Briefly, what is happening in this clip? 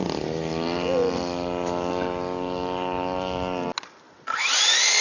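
Twin 72 mm electric ducted fans of a model jet whining, the pitch dipping and rising several times as the throttle is worked.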